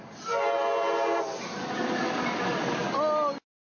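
Train horn sounding one long, steady blast about half a second in, followed by the loud, even noise of the train running along the rails, which cuts off abruptly shortly before the end.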